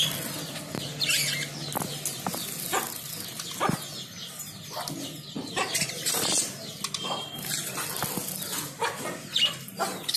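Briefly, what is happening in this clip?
Caged zebra finches giving short, scattered chirps, mixed with brief wing flutters and clicks as they hop and flap about the cage.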